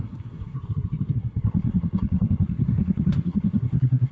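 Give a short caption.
Motorcycle engine running with wind noise at road speed.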